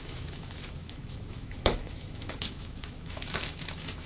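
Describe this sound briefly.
Pasted gym chalk (a chalk core coated in chalk paste) being broken and crumbled in gloved hands, with a dense run of dry crunches and crackles as crumbs and powder fall onto a chalk pile.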